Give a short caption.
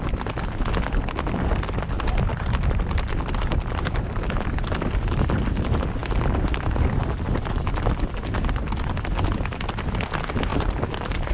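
Constant rumble of wind and motion buffeting an action camera's microphone on a running horse, mixed with irregular hoofbeats from it and the other horses running close by on a dirt trail.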